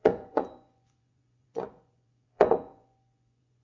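A series of sharp percussive hits, each dying away quickly, some with a brief faint ring: two in quick succession early, one near two seconds, the loudest just past two and a half seconds, and a small one near the end. A low steady hum runs underneath.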